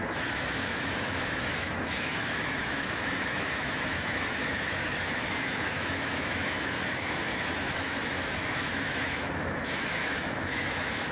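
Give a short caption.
Automotive paint spray gun hissing as it lays on clear coat over the steady noise of the spray booth's air flow.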